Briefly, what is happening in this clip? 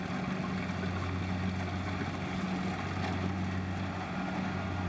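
Kubota DC70 Plus combine harvester running steadily while cutting and threshing rice.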